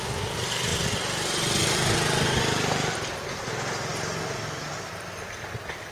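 A vehicle passing close by: a rumbling noise that swells to its loudest about one and a half to two and a half seconds in, then fades away.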